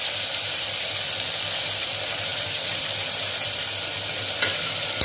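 Hot oil sizzling steadily in an aluminium pressure cooker around freshly added raw potato pieces, peas and green chillies, with a single sharp click near the end.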